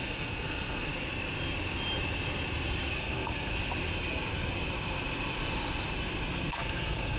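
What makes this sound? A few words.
wok and ladle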